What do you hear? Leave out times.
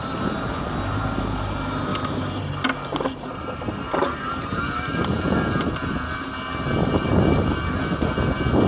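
Mobility scooter's electric drive whining steadily as it rolls along a paved footpath.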